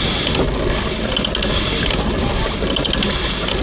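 Kayak under way: a steady wash of water and wind, with small clusters of three or four quick mechanical clicks repeating about every one and a half seconds.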